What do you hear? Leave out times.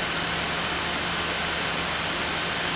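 Steady in-flight cabin noise of a Cessna 172: engine and propeller drone under an even hiss.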